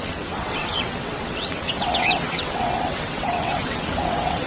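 Dry-bush ambience: a steady high insect buzz with scattered short bird chirps. From about two seconds in, a lower call repeats four times at even intervals.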